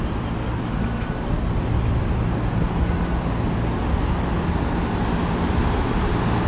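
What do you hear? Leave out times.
Street traffic at a city crossing: engines run and vehicles pass.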